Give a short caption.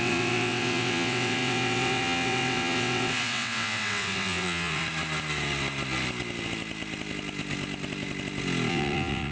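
Small 55cc engine of a Robin EC05 portable water pump running and being revved, its pitch rising and falling back several times.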